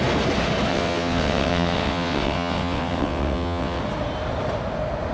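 Diesel multiple unit train running past on the rails and moving away, a steady rumble of wheels with a hum that slowly fades.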